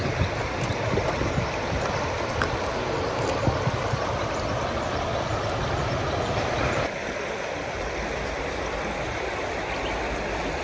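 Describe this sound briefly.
Steady rush of flowing river water.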